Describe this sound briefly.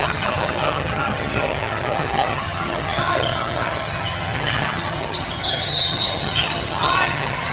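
A basketball being dribbled on a hardwood gym floor, the bounces echoing in a large hall, amid the voices of players and spectators.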